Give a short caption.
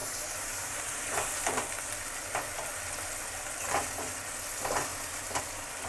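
Onions and capsicum with sauces sizzling steadily in a non-stick wok, with a wooden spatula clicking and scraping against the pan now and then as they are stirred.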